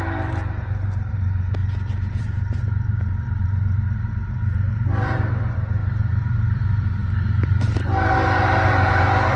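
Florida East Coast Railway freight locomotive sounding its air horn as it approaches. A chord ends just after the start, a short blast comes about 5 s in, and a long blast starts about 8 s in, the tail of the grade-crossing sequence. Under the horn is the train's low rumble.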